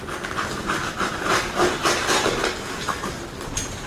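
Utility knife slitting packing tape and scraping along the edge of a cardboard box: a run of short, irregular scratchy rasps.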